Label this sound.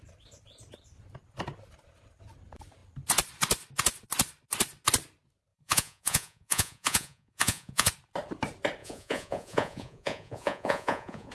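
nail gun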